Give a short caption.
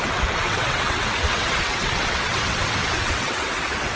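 Shallow mountain stream running over rocks: a steady, even rushing of water.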